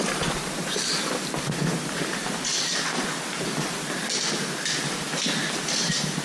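Footsteps and scattered light taps as a few people walk in across a concrete floor.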